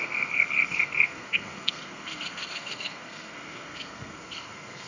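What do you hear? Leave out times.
An animal calling over and over.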